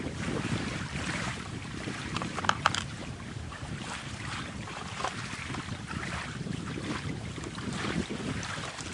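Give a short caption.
Wind buffeting the microphone, with scattered clinks and clatter of metal cage feeder baskets being taken out of a plastic tub and set down on the ground.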